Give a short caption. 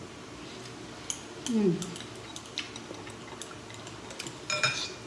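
Chopsticks and spoons clicking against glass bowls while noodle soup is eaten.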